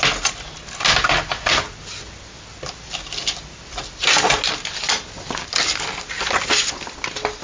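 Handling noises of a picture frame being taken apart by hand: scattered clicks, knocks and rustles as the back panel comes off, the paper insert is lifted out and the glass is handled, with a busier stretch in the second half.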